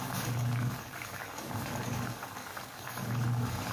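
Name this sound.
boiling pot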